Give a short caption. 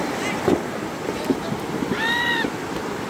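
Shallow river water rushing over rocks in a steady wash.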